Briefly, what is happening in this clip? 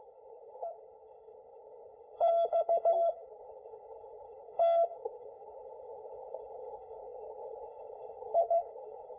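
Slow Morse code from W1AW's 5 wpm code practice transmission, received on an Icom IC-718 HF transceiver in CW mode. A single beeping tone is keyed in short dots and longer dashes, with long gaps between characters, over steady narrow-band receiver hiss.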